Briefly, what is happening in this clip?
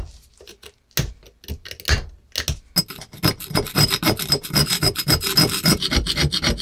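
Steel pick and scraper scratching rust out of the deep pits on an old Swedish axe head, starting as quick separate scratches and building into steady dense scraping.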